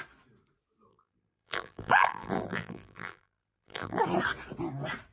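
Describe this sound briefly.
Manchester terrier barking in excited play during a zoomies session.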